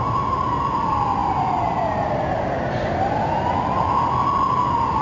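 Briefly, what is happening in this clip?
Siren wailing.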